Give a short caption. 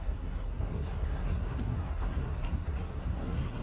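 Off-road jeep driving over a rough dirt track, heard from on board: a steady low rumble of engine and road noise, with a few faint rattles.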